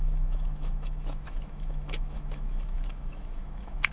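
Close-up chewing and biting of a chicken salad sandwich: soft wet mouth clicks and smacks, with one sharp click about four seconds in, over a steady low hum.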